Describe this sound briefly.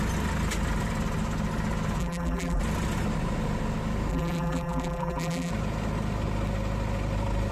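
Diesel engines of a JCB 3DX backhoe loader and a Massey Ferguson 241 DI tractor running steadily while the backhoe loads sand into the tractor's trolley.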